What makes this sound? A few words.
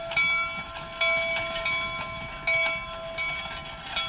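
steam locomotive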